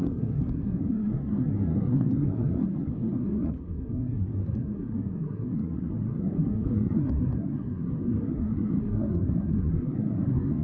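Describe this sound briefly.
Car driving at steady speed, its engine and road noise heard as an even low hum from inside the cabin.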